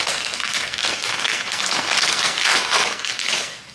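Plastic packaging crinkling and crackling as it is handled and pulled open to get the gloves out, dying away near the end.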